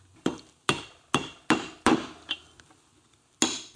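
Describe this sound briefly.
Hammer tapping a socket used as a drift, driving a Triumph Tiger Cub's oil-pump worm gear down its keyed shaft.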